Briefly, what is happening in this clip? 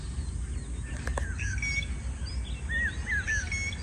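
Small birds chirping: a string of short, arched notes, several in quick succession, over a steady low background rumble.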